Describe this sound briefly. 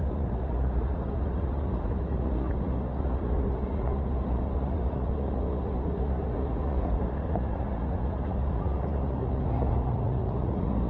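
Steady street traffic noise, with vehicle engines passing.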